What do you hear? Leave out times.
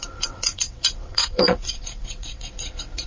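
Small metal parts of a vintage Preston's spoke shave being put back together by hand: scattered clicks and knocks of metal on metal and on the work mat.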